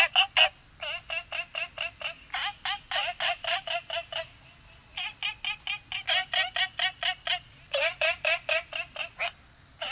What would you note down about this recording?
Frogs chirping, Insects called, Small ecological pool